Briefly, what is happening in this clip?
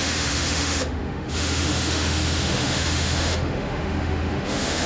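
Cordless drill motor run in several trigger pulls on a rebuilt 18 V lithium-ion battery pack.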